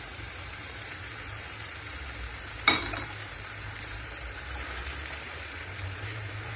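Browned beef mince and onion sizzling steadily in a frying pan as tomato purée is poured in and a spatula stirs it through. One sharp clack comes about three seconds in.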